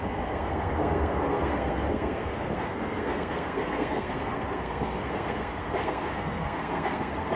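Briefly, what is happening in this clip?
Suburban electric local train running at speed, heard from inside the carriage: a steady rumble of wheels on the rails with faint clicks as they pass over rail joints.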